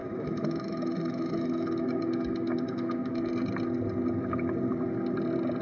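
A steady low drone of several held tones, like a motor, with scattered faint clicks.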